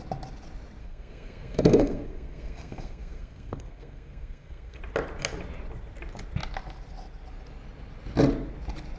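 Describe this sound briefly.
Demko Shark Cub folding knife cutting into a thin strip of wood: about half a dozen separate scraping cuts with small knocks.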